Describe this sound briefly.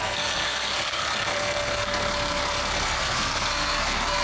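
Caterpillar diesel engine of a heavy truck running steadily.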